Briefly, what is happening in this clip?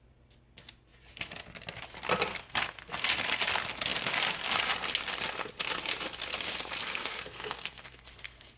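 Newspaper being gathered up and crumpled by hand around vegetable peelings. A few light knocks come first.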